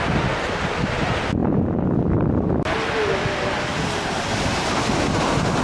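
Wind rushing over the microphone with surf noise behind it and faint voices. About one and a half seconds in, a stronger low rumble of wind buffeting lasts about a second and muffles the rest.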